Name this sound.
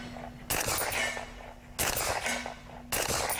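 rifle gunshot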